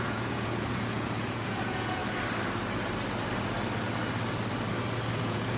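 Laser mould-repair welding machine running during rotary welding: a steady low electrical hum with an even hiss of fan noise.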